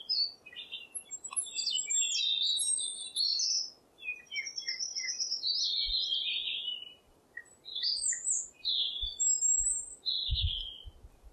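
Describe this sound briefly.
Small birds chirping and twittering in quick high calls and trills, broken by a couple of short pauses.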